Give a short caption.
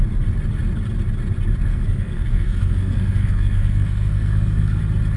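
Cirrus SR20's piston engine and propeller heard from inside the cabin, running steadily at low power while taxiing.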